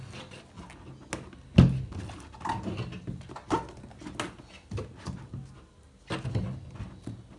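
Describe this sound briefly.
Hands handling a MacBook Air's white cardboard retail box: irregular taps, knocks and rubbing of fingers on the box.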